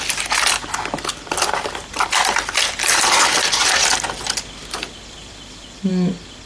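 Plastic sheets of adhesive gems and enamel dots crinkling and clicking as they are handled over a plastic storage box. The rustling stops about four and a half seconds in. Shortly before the end there is a short hummed voice sound.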